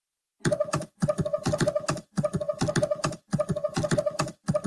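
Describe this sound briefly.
Computer keyboard typing.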